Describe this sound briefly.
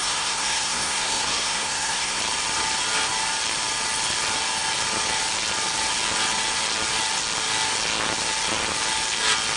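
Homemade lathe running as a milling machine, its chuck-held end mill cutting into a steel block on the cross slide: a steady scraping cutting noise over a steady whine.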